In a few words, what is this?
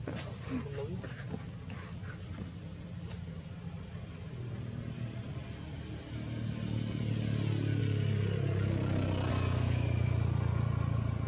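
vehicle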